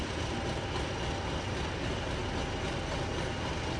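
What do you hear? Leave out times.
English Electric Class 50 diesel-electric locomotive 50026 Indomitable moving slowly into sidings, its 16-cylinder diesel engine running loud and steady: a deep throb with a constant whine over it.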